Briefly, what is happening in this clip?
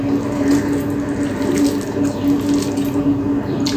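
Fingers kneading and mixing red spinach fry into rice on a plate: wet squishing with many small irregular clicks, over a steady low hum.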